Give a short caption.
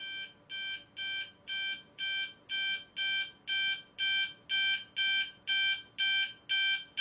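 Gent S3IP Mk2 voice sounder beacon sounding its Signal 1 fast intermittent tone.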